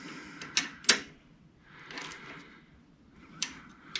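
Hand tools being handled: four sharp clicks and knocks, the loudest about a second in, with soft rustling between them.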